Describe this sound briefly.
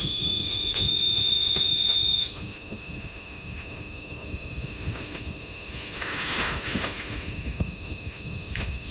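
Night insect chorus in tropical forest: crickets and other insects keep up a steady, high-pitched ringing trill.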